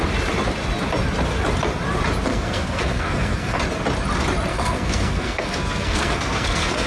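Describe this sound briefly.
Steel heritage passenger coaches rolling slowly past, their wheels clicking and knocking over the rail joints over a low rumble.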